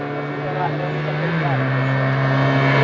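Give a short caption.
Small classic Fiat 500-style slalom race cars revving hard through the course, the engine note climbing and falling again and again as they accelerate and lift between gates.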